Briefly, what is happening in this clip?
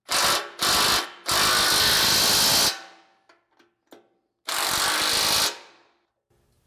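Cordless 18-volt impact wrench driving bumper mounting bolts tight into the frame rail, in four bursts.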